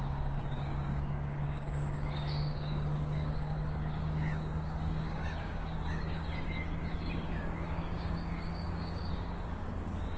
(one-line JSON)
{"title": "Mythology Park pond, Zator, Poland - (756 XY) Birds at the pond", "date": "2021-04-18 17:25:00", "description": "Stereo recording of mostly black-headed gulls at Mythology park pond.\nRecorded with Rode NT4 on Sound Devices MixPre 6 II.", "latitude": "49.99", "longitude": "19.44", "altitude": "225", "timezone": "Europe/Warsaw"}